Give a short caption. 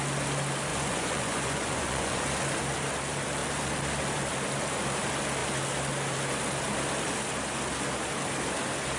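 Whitewater river rapids rushing, a steady, even noise of churning water.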